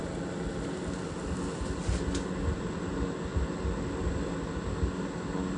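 A steady low rumbling hum, with faint constant tones, like a machine or vehicle in the background.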